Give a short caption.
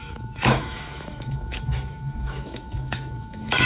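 Dry-erase marker writing on a glass plate: soft scratchy strokes, with small clicks and taps as markers and caps are handled and set down.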